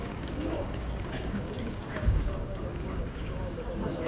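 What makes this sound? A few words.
camera shutter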